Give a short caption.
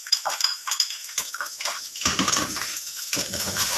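A steel spoon scrapes and taps minced garlic off a plate into a pan of hot oil with fried onions, over a light crackle of frying.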